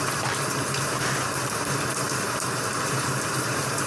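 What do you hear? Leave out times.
Crackling wood fire: a steady hiss with sharp pops and snaps at irregular moments.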